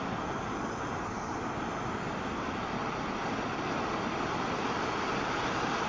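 Hand-held MAP gas torch burning with a steady hissing rush of flame as it heats a car body's lead seam to melt the lead out.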